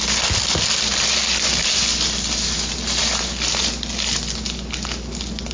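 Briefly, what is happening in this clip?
Plastic bagel bag crinkling as it is handled and its tie undone.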